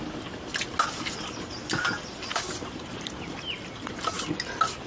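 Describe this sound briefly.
A metal spoon clinking and scraping on a steel plate as a meal is eaten, in scattered sharp clicks at irregular intervals. Chickens cluck and chirp in the background.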